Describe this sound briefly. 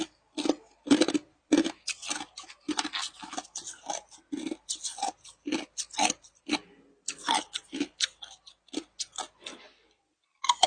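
Hard ice being crunched and chewed close to a microphone.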